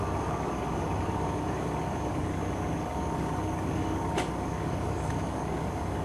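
Service truck's engine running steadily, a low even hum, with a faint click about four seconds in.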